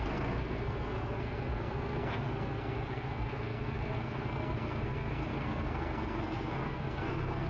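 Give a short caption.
Lovol 1104 tractor's diesel engine running steadily while the tractor drives slowly.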